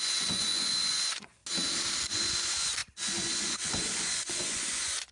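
Cordless drill with a 6 mm wood bit boring holes through a canoe's hull, run in three bursts of one to two seconds each with short pauses between, a steady high motor whine over the cutting noise.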